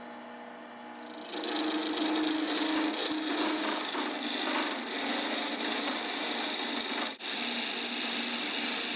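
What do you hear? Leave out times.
Wood lathe running with a turning tool cutting into a small spinning wooden blank: a steady motor tone.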